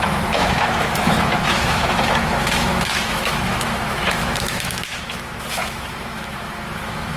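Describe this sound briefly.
Eschlböck Biber 84 wood chipper, driven by a John Deere 8360R tractor, chipping tree trunks fed in by its crane.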